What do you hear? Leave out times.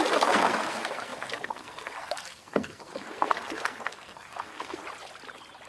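Water splashing and lapping, with many small drips and trickles.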